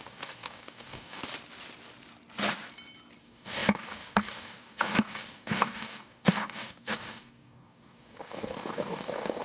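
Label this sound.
water pouring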